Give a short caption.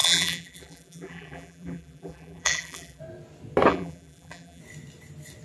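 Metal spoon clinking against a glass jar while chopped chili peppers are spooned in: about five separate knocks, some with a brief ringing tone.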